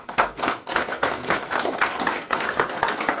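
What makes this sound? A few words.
applause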